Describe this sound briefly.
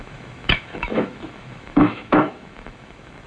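China dishes clinking and knocking as a cup, saucer and plate are handled and set down on a table.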